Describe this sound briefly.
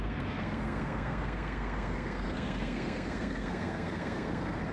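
Subway train running, heard from inside the car: a steady loud rumble and rush of wheels on rail, with a faint whine that glides up and down in pitch a few times.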